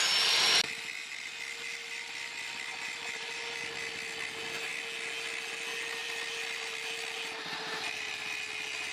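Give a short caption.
A power tool working steel, a harsh, steady rasp.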